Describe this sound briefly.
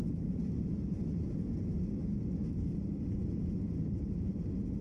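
Cabin noise inside a Ryanair Boeing 737-800 during the takeoff roll and liftoff: the jet engines at takeoff thrust together with the rumble of the wheels on the runway, a loud, steady, low rumble.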